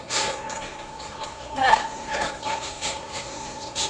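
Runny egg-and-lemon-juice filling poured from a mixing bowl into a glass baking dish: faint liquid pouring and dripping.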